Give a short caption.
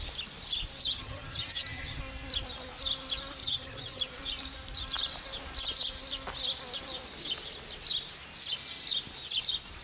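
Outdoor farm ambience: many small birds chirping in quick, repeated calls, with wind gusting on the microphone.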